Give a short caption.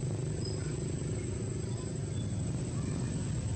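A small engine running steadily at idle, with a fine rapid pulsing in its low hum. A thin steady high whine sits above it, and a few faint short chirps come through.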